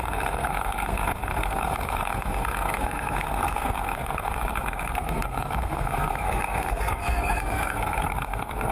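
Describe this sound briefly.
Sea-Doo personal watercraft running at speed: a steady mix of engine noise and rushing water and spray, picked up close to the front of the hull, with a couple of brief dips.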